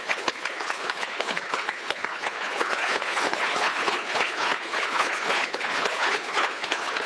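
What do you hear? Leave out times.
Audience applauding: dense, steady clapping from many hands.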